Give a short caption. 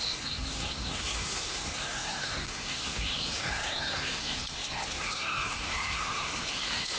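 Wild birds calling.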